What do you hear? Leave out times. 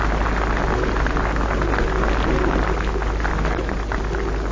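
Crackling, hissing surface noise over a steady low hum: the worn soundtrack of an old newsreel film, with a few louder ticks.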